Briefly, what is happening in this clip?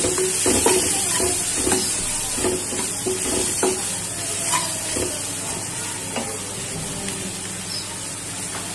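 Sliced onions and spice powders sizzling in hot oil in a non-stick frying pan.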